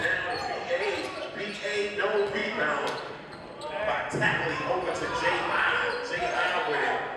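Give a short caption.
Basketball dribbled on a hardwood gym floor during play, under shouting and chatter from players and spectators in a large, echoing gym.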